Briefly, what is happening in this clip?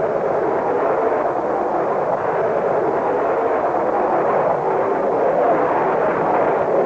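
Steady jet engine noise from F-4 Phantoms in flight, a continuous rushing sound with no distinct tones or breaks.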